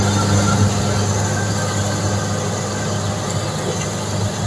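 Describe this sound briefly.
Kubota combine harvester's diesel engine running steadily with a low hum while it harvests, growing slightly fainter as the machine draws away.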